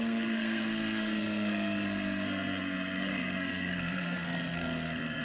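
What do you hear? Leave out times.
Motorcycle engine heard from the rider's own bike while riding at speed, with wind rush on the microphone.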